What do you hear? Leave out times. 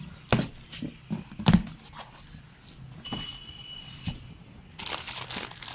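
Cardboard shipping box being opened: packing tape cut and the flaps pulled open, with several sharp rustles and knocks.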